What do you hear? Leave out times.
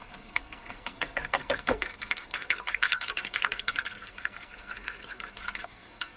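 Wooden chopsticks beating eggs in a stainless steel cup.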